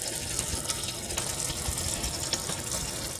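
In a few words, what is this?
faucet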